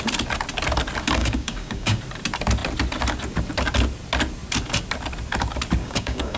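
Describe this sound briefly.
Typing on a black desktop computer keyboard.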